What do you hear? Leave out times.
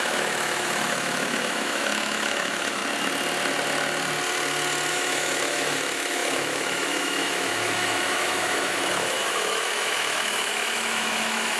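GALAX PRO corded jigsaw running and sawing a curved cut through a sheet of plywood, a steady motor whine with blade chatter.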